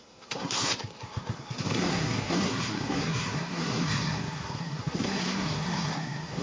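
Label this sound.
moped engine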